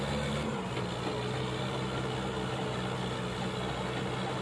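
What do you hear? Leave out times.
Fiat 640 tractor's diesel engine running steadily under load, pulling a heavy sugarcane-laden trailer.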